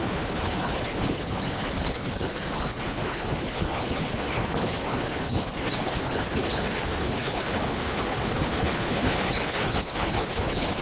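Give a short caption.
A songbird singing short, high phrases of rapid notes, repeated many times with short pauses between them, over a steady outdoor background hiss.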